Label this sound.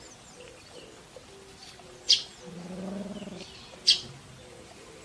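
cat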